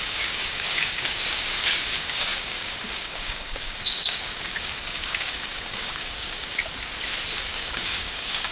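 Peccaries rooting and shuffling through dry leaf litter: irregular crackles, rustles and soft ticks over the trail camera's steady hiss, with a couple of short high chirps about halfway through.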